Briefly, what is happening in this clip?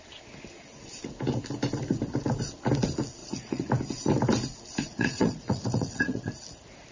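Hands handling a round slab of gingerbread dough on a ceramic plate.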